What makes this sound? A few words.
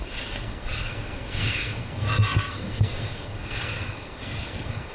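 breathing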